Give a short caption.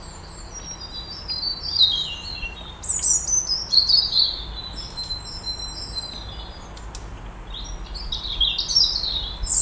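Small garden birds singing and calling: a run of high chirps, short trills and quick sweeping notes that come and go throughout.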